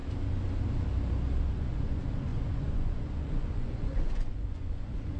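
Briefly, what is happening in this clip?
Scania coach's diesel engine and road noise as the bus drives on, a steady low rumble.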